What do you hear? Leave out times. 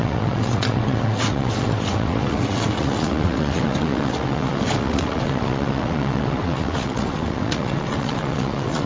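A steady low rumble, with scattered light crackles and taps from a kitten pawing and biting at a flattened sheet of cardboard.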